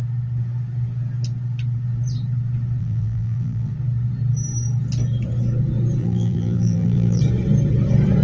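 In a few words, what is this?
rumble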